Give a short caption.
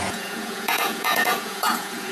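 Sharp clinks against a steel bowl as cooked rice is tossed and mixed by hand.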